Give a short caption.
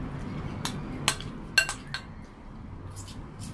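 Dishes and utensils clinking at a meal table.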